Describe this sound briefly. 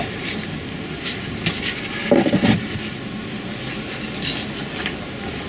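Expanded-polystyrene nuc box lid being handled and fitted onto the box: a few light knocks and scrapes.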